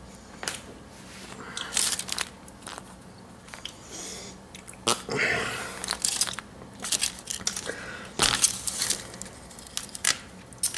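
Irregular clicks, creaks and rustles of a small plastic surprise-egg toy capsule being squeezed and pried at by hand, with the foil wrapper crinkling. The strongest scrapes come about halfway through and again after eight seconds.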